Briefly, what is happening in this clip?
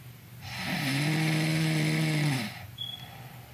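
A woman snoring.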